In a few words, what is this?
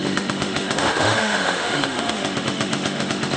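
chainsaw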